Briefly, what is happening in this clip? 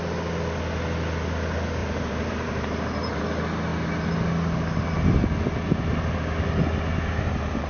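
Diesel engine of a Volvo log-hauling rig running steadily as it pulls loaded log trailers along a dirt road.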